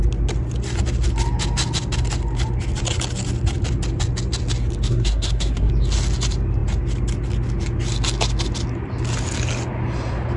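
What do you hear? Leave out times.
Gritty crunching and scraping of a perlite-and-soil potting mix as fingers press and firm it around a cedar seedling in a small plastic pot, a dense run of small irregular crackles and clicks.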